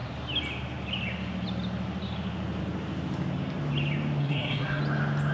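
Small birds chirping in short down-slurred notes, several times, over the steady low drone of a distant engine that grows louder about three and a half seconds in.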